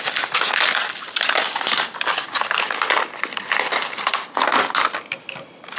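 A yellow plastic Diamond Art Club tool-kit pouch crinkling and rustling as it is unrolled and opened by hand. The crinkling comes in irregular bursts, with a short lull shortly before the end.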